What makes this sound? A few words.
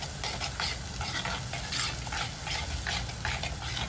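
stirring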